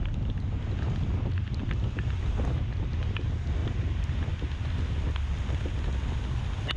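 Car driving on a wet road: a steady low rumble of road and wind noise, with a few faint sharp ticks.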